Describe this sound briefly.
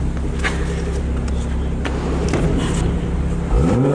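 A car engine runs steadily, with a few sharp knocks.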